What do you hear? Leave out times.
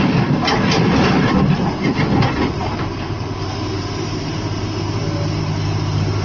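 Liebherr 944 hydraulic excavator's diesel engine running steadily under load.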